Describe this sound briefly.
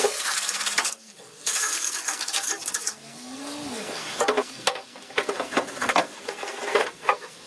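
Rust flakes and grit rattling and scraping inside an old steel fuel tank from a 1968 Mercedes-Benz W114 as it is shaken and emptied, in irregular spells with short pauses. The tank is badly rusted inside and clogged with what feels like gravel, mud and rust flakes.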